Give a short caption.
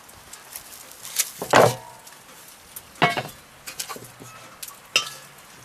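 Handling noises of hand-forming a giant patty of ground meat.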